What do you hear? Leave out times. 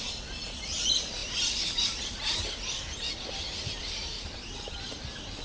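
Birds chirping faintly and repeatedly over a low, steady outdoor background noise.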